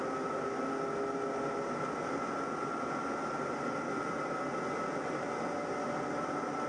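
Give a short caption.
BMW E90 325i race car's straight-six engine pulling hard under full throttle, its note slowly rising as the car gains speed. Wind and road noise are mixed in, heard from inside the car.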